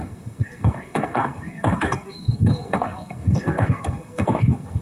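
Typing on a computer keyboard: irregular key clicks, several a second.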